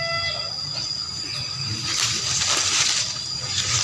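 Durian seedling leaves rustling and brushing against the phone, in a spell of about a second that starts with a sharp tick about two seconds in and a shorter one near the end. A rooster's crow trails off in the first half second, over a steady high insect tone.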